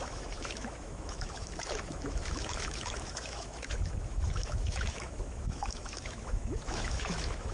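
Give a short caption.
Kayak paddling on a lake: frequent small splashes and drips from the paddle strokes and water slapping against the kayak's hull.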